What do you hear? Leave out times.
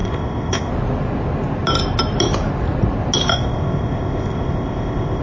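Metal chopsticks clinking against ceramic bowls while eating: about eight short, ringing clinks.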